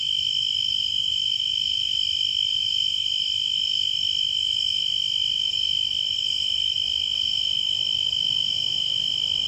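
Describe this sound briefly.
A steady, high-pitched chorus of insects trilling, with several pitches layered together and no change in level.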